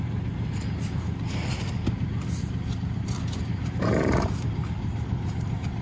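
A horse snorts once, a short noisy blow through the nostrils lasting about half a second, a little over three and a half seconds in, while grazing with its nose to the grass.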